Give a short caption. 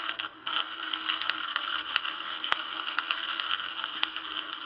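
Electric arc welding.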